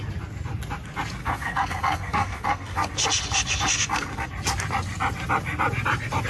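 German Shepherd panting with its mouth open: quick, even breaths, about four to five a second, starting about half a second in.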